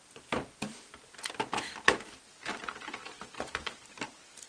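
Boxed card decks being handled and set down on a wooden tabletop: an irregular scatter of light taps and clicks.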